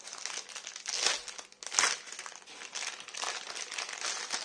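A rolled diamond-painting canvas in its clear plastic sleeve crinkles as it is unrolled and flattened by hand. Louder crackles come about a second and two seconds in.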